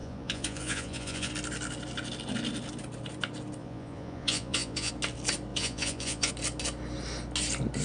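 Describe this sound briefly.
A stiff cleaning brush scrubbing the internals of a Glock 19X's polymer pistol frame. It makes runs of quick back-and-forth scratchy strokes, stopping briefly a few times.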